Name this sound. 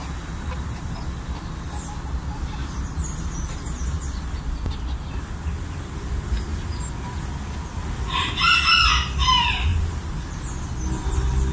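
rooster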